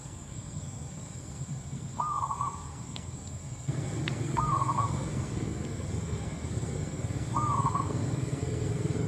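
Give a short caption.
Zebra dove calling.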